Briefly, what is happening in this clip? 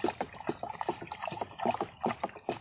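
Wooden stick stirring pesticide and foliar fertilizer mixed with water in a plastic knapsack sprayer tank: rapid, irregular knocks and sloshing as the stick is worked up and down to dissolve the chemicals.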